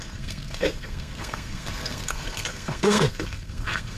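Wet mud and shallow water being stirred by hands, with small splashes and squelches while digging for clams. A short voice-like exclamation about three seconds in.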